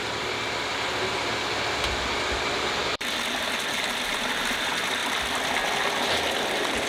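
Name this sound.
running water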